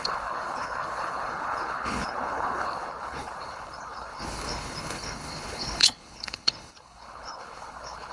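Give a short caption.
Outdoor background noise with faint, repeated short chirps of small birds.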